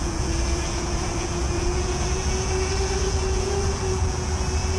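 Electric motors and propellers of a Fimi Manta tiltrotor VTOL hovering: a steady propeller hum that drifts a little in pitch. There is a low wind rumble on the microphone underneath. Right at the end the pitch begins to swell upward as the throttle changes.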